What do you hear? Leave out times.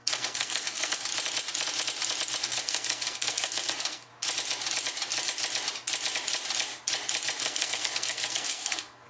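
IBM Personal Selectric electric typewriter being typed on, its type-ball element clacking against the paper.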